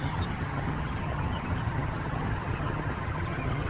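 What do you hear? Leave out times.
Steady low rumble of wind buffeting the microphone.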